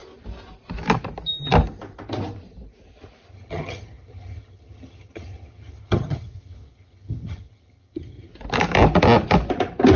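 Handling noise at a top-loading washing machine: scattered knocks and thuds, with a short high beep about a second in. Near the end comes a busier run of knocks and rustling as the wet clothes in the tub are moved by hand.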